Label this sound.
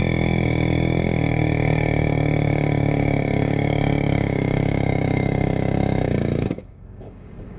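motor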